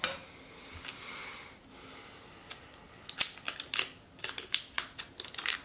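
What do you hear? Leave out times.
Scattered clicks and knocks of a utensil and a plastic chopper bowl against a glass mixing bowl.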